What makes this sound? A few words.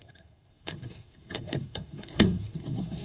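impact wrench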